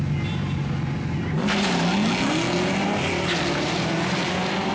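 Car engines at a drag strip: a steady idle, then about a second and a half in an engine revs up, rising in pitch, over a loud rushing noise that continues.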